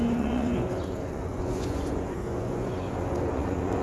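City street traffic noise: a steady low rumble of vehicles, with a short steady tone lasting under a second at the start.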